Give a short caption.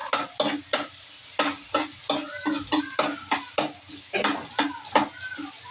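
Metal ladle scraping and knocking against a steel wok in quick, repeated stirring strokes, the wok ringing briefly at each knock, over ginger sizzling in hot oil.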